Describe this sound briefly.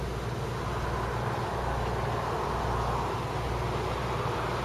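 Steady low engine drone.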